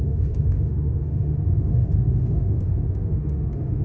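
Steady low rumble of a car driving at road speed, engine and tyre noise heard inside the cabin.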